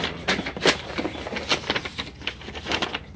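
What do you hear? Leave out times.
Plastic fishing-lure packages crinkling and clicking as they are handled and pulled out of a cardboard box, with irregular light taps throughout.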